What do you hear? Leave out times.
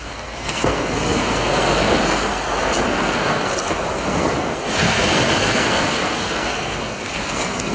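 Small waves breaking and washing on a shingle beach, with some wind on the microphone.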